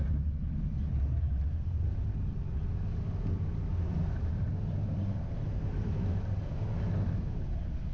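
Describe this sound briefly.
Sportfishing boat's engines running, mixed with wind on the microphone and water churning at the stern: a loud, steady low rumble.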